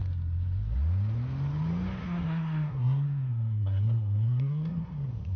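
Jeep engine revving: it climbs steeply about a second in, rises and falls at high revs for a few seconds, then drops back near the end. A rushing noise sits over it around two to three seconds in.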